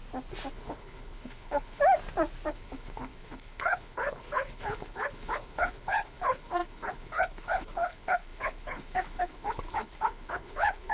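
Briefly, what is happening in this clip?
Two-week-old golden retriever puppies crying.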